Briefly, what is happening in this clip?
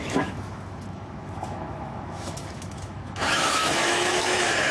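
A handful of sharp metallic clicks and snaps as wire is worked on a steel fence.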